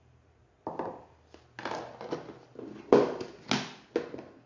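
Plastic food storage containers and their snap-on lids being handled on a table: about five short clatters and knocks of plastic on plastic as a lid is fitted and the boxes are set down.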